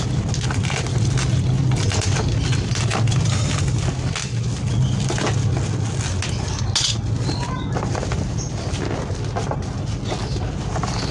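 Plastic packaging crackling and rustling in irregular sharp crackles as hands peel it off a boxed item, with one loud crackle a little past the middle, over a steady low hum.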